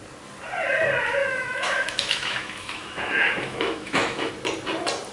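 Biting into and chewing a crispy fried chicken sandwich close to the microphone: irregular crunchy crackles and snaps of the breaded coating between the teeth. A short hum-like voiced sound comes about half a second in.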